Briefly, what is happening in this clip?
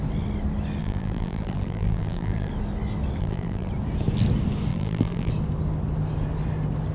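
A steady, low engine-like hum runs throughout.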